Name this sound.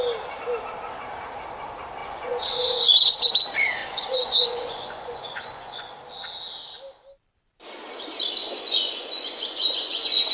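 bird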